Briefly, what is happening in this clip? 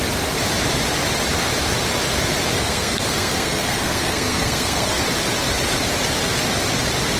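Steady rush of water pouring over a low dam's spillway.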